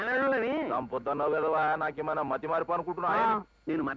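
Speech only: a man talking, with short pauses about a second in and near the end.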